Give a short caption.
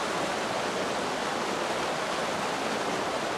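Steady rush of a shallow river running over a gravel bed.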